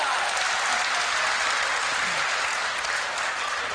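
A large seated audience applauding, a dense steady clapping that tapers off slightly toward the end.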